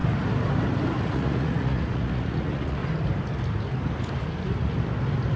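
Steady low rumble of street traffic, with a thin high whine from about one to two and a half seconds in.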